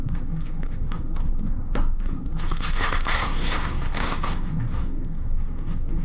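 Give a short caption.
Upper Deck hockey card pack wrappers being torn open and crinkled by hand, in several loud bursts of tearing and rustling, with small clicks of cards being handled between them.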